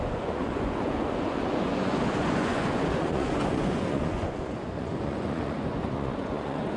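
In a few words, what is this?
river rapids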